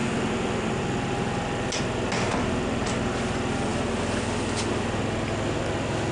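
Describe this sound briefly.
Steady low mechanical hum inside a motorhome.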